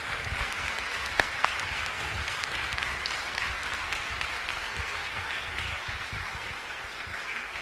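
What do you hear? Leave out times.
A large seated audience applauding.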